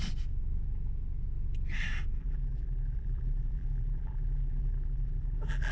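Steady low hum of an idling car heard inside the cabin, with a crying woman sniffing sharply three times: at the start, about two seconds in, and near the end.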